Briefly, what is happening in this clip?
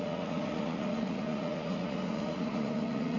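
Roll-off truck's diesel engine running steadily to power the hydraulic hoist while a loaded roll-off dumpster is pulled up the tilted bed and the bed is lowered. A held whine sits over the engine.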